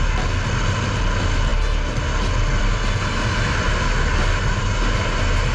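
Steady drone of a car driving along a road: tyre and engine noise with a deep rumble underneath.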